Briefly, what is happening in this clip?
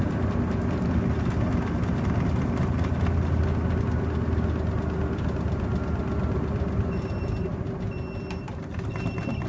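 Gorenje SensoCare front-loading washing machine running with a steady motor hum while its drum turns in heavy suds, the suds-lock condition.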